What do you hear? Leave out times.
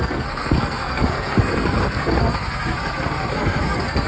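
2007 Freightliner M2 dump truck running steadily while its Rugby SR4016 electric-over-hydraulic hoist raises the dump body, the Caterpillar C7 diesel idling underneath.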